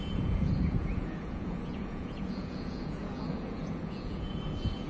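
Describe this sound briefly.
Birds chirping and calling, many short calls scattered throughout over a steady background noise of the surroundings.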